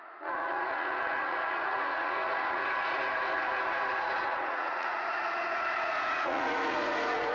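Air horn of a CSX GE ET44AH diesel locomotive blowing a long, steady multi-note chord as the train approaches. It jumps much louder just under half a second in and holds. Near the end it drops in pitch as the locomotive passes, followed by the rumble of the passing train.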